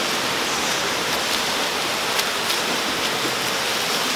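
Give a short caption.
Several swimmers swimming hard, their strokes and kicks splashing together into a steady wash of water noise, with small splashes ticking through it.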